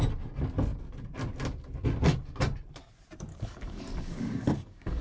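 Close rubbing and scuffing with a quick run of knocks and clicks in the middle: handling noise from reaching behind a wall panel to set a new RV shower faucet in place.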